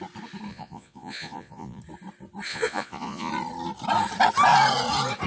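A large pig grunting as it carries a rider, the grunts growing louder over the last couple of seconds as it breaks into a run.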